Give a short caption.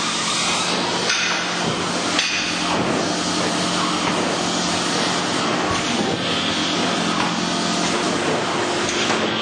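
Automatic stretch-film vacuum packing machine running: a loud, steady mechanical noise with a hum and a few sharp knocks.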